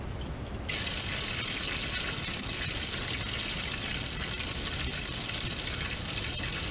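Hot deep-fryer oil sizzling steadily around crab rangoon wontons. The sizzle jumps up suddenly about a second in, as the fryer lid is opened, and then holds.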